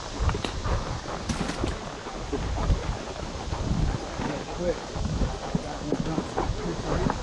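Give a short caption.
Hooves of horses walking on a dirt forest trail: an uneven run of soft clops.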